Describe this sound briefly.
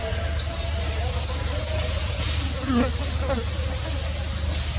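Insects chirping in repeated short, high calls over a faint steady background.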